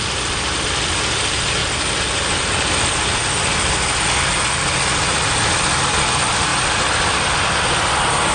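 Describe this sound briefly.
Diesel engine of a loaded Peterbilt log truck running as the truck drives slowly toward the listener on a dirt road and rolls past. It gets a little louder as the truck comes close.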